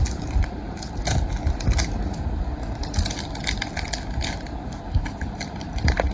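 Small plastic zip-lock pouch crinkling and rustling as it is handled and opened, with many irregular soft clicks and crackles.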